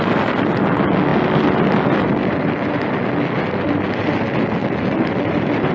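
Steady rushing wind on the microphone, mixed with skis hissing and scraping over snow on a fast downhill run.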